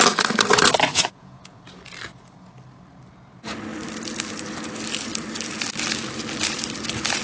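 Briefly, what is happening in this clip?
Slime squished, stretched and poked by hand, making sticky crackling and popping sounds.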